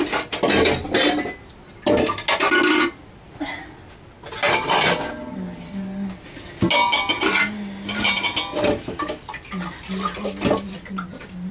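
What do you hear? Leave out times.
Dishes, pots and metal utensils clinking and clattering as they are handled, in four or five separate bursts of clatter with quieter gaps between.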